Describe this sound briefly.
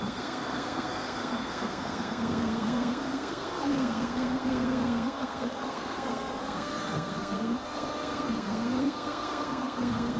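Electric motor and propeller of an AXN foam FPV plane in flight, the buzz rising and falling in pitch as the throttle changes.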